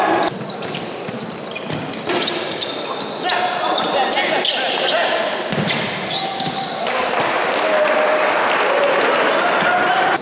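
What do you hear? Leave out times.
Live game sound from a basketball court in a large hall: a ball bouncing, players' voices and court noise, changing abruptly several times where clips are cut together.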